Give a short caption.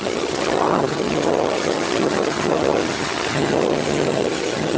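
Wind buffeting the microphone, over the wash of ocean waves.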